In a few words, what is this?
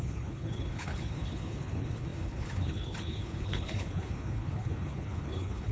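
spoon and bowl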